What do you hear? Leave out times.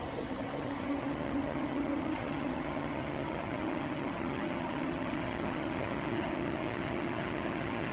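EP07 electric locomotive pulling away with a passenger train.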